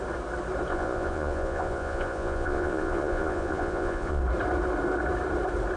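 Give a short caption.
A-Class catamaran sailing.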